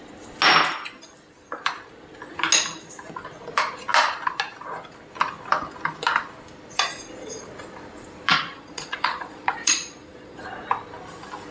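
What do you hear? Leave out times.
A steel spoon stirring a thin flour-and-water batter in a bowl, clinking and scraping against the sides in quick, irregular strokes.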